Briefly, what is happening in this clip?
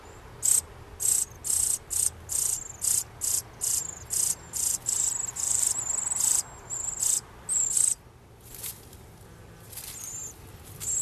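Northern cardinal nestlings begging at the nest.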